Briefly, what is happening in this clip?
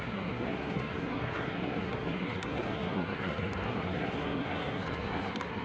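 Steady running noise of an MTR metro train, heard from inside the carriage.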